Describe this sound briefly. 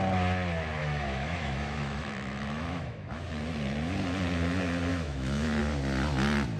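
450cc dirt bike engines revving hard up a steep hillclimb, their pitch rising and falling with the throttle.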